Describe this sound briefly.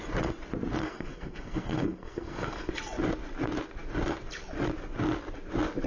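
Matcha ice being crunched and chewed, picked up by a lapel microphone.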